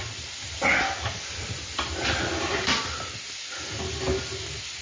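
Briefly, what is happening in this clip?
Sewer inspection camera's push cable and reel being worked by hand: irregular clicks and knocks, sometimes in quick clusters, over a steady hiss.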